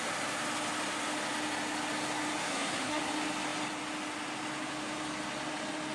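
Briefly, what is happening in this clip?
Kenworth T909 heavy-haulage prime mover and its multi-axle low-loader trailer passing close by: a steady diesel engine note over tyre and rolling noise.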